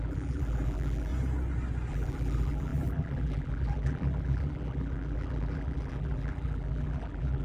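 Hydra pick-and-carry crane's diesel engine running steadily with a deep, even hum while the crane drives with a suspended load, heard from inside the cab.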